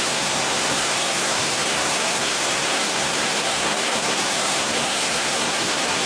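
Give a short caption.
Waterfall cascading down a sloping rock face, a loud, steady rush of white water close by.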